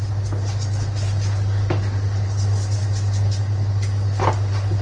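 A steady low hum, with the quiet simmer of diced potatoes and vegetables cooking over low heat in olive oil in a frying pan, beside a pot of peas boiling in water. A couple of faint clicks come about two seconds in and again near the end.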